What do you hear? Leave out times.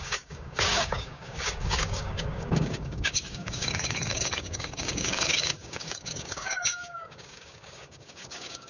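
A knife blade and gloved hands scrape and scratch packed casting sand off a freshly cast metal sword in its sand mould, with short metallic scrapes.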